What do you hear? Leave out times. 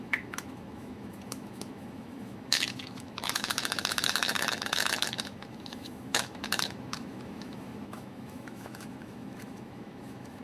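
Small plastic toy doctor-kit pieces being handled: scattered clicks and light knocks as they are picked up, fitted together and set down.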